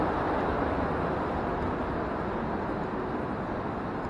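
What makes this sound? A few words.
train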